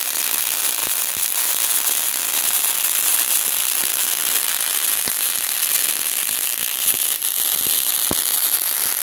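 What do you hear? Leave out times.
MIG welding arc running a continuous circular bead.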